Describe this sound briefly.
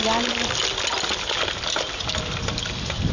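Hot water and steamed shredded cabbage poured from a metal pot into a woven bamboo basket to drain, the water splashing through onto a metal plate beneath.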